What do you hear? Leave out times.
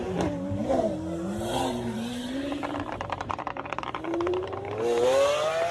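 Performance car engines accelerating hard.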